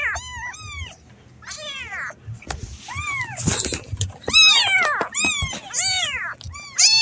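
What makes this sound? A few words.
kitten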